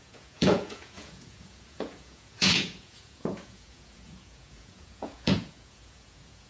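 Bare-hand karate strikes on a whole coconut resting on a concrete floor, each a sharp smack, as he tries to crack the shell. About six blows land a second or so apart; the hardest comes about two and a half seconds in.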